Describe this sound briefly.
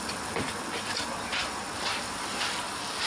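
Steady hiss of moving pond water, with a scattering of short, sharp clicks and light splashes at the surface.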